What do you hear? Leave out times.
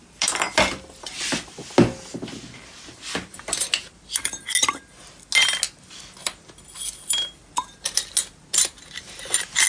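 Small metal parts of a disassembled Abu Garcia Ambassadeur 5500 DA baitcasting reel clinking and tapping against each other and their container while being cleaned. The clicks come irregularly, and some ring briefly.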